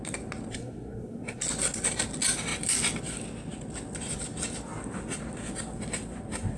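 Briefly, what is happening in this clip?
Utility knife blade slicing through corrugated cardboard, in bursts of short scratchy strokes separated by pauses.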